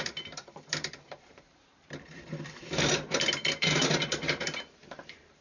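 Cast iron hand-crank black walnut huller being cranked, its toothed mechanism rattling and clicking as it strips the green husks off the walnuts. Two spells of cranking, with a short pause about one and a half seconds in, and it stops shortly before the end.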